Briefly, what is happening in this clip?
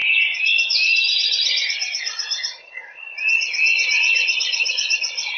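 Many songbirds singing at once in a dense, overlapping chorus of chirps and trills.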